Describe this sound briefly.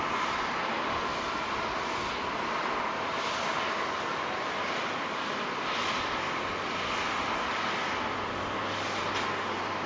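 Jet engines of an ANA Boeing 737-800 landing and rolling out on the runway: a steady rush of jet noise with a faint high whine.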